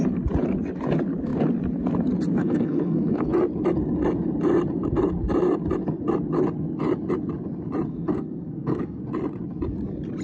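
Hard wheels of a ride-on toy police car rolling over rough concrete pavement: a steady rumble with many irregular clicks and rattles.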